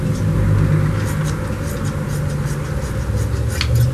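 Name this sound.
scissors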